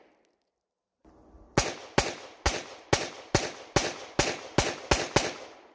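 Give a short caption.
Strings of rapid pistol shots from a ported CZ Shadow 2, each run of several shots fired in quick succession with short pauses between strings.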